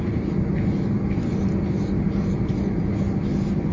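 Watercolor brush stroking back and forth across watercolor paper: a run of soft, scratchy strokes over a steady low hum.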